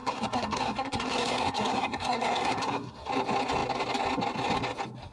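Small hacksaw cutting through the end of the compressor's metal air pipe in a quick run of short strokes, with brief pauses about two and a half and four and a half seconds in. The cut trims off the section of pipe that the old olive had compressed, so that a new olive can seal.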